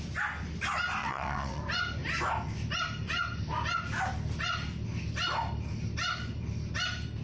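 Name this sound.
dog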